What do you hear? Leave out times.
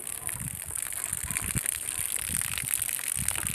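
Puppies at play, giving a few short low sounds.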